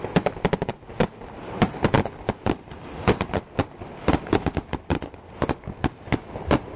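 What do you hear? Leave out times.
Aerial fireworks going off.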